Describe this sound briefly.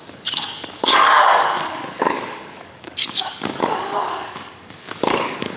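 Tennis rally.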